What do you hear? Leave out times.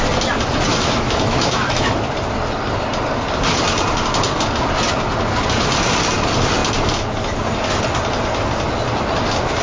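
City bus interior while driving: steady engine and road noise.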